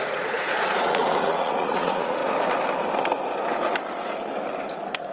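Skateboard wheels rolling on smooth concrete, a steady rolling rumble with a few light clicks, fading out over the last couple of seconds.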